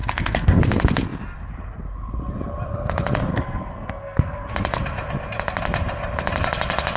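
Belt-fed machine gun firing about six short bursts of rapid shots, with one single shot between them. A steady engine drone runs underneath from about two seconds in.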